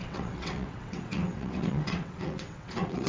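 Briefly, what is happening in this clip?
Light metal clicks and scrapes as an Allen key turns a stainless steel button-head screw through a stainless flag-pole bracket into a rivet nut in an aluminum column.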